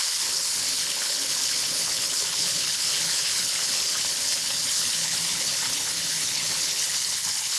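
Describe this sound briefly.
Fish frying in hot oil in a pan: a steady sizzle.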